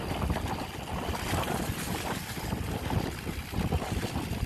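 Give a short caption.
Wind rushing over the camera microphone and mountain-bike tyres rumbling over dry leaves and dirt on a fast singletrack descent, with frequent knocks and rattles of the Specialized Stumpjumper bike over bumps.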